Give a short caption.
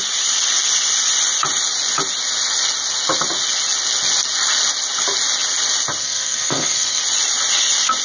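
Chicken-of-the-woods mushroom pieces sizzling in melted butter in a frying pan, a steady hiss, with short clicks and scrapes now and then as metal tongs turn them in the pan.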